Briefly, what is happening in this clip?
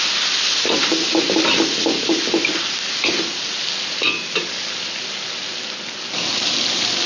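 Flying fish and green chilies sizzling in hot oil in a wok while a metal spatula scrapes and clinks against the pan.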